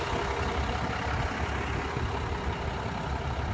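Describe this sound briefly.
Cummins 855 turbo-diesel inline-six of a 1980 Crown school bus idling, heard with its side engine doors open.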